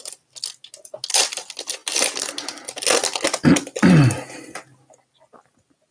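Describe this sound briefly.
Foil booster-pack wrapper crinkling and being torn open by hand. Scattered crackles come first.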